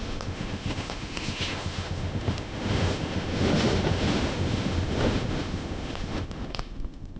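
Nylon sleeping bag rustling as someone shifts around inside it, with a few sharp pops near the end.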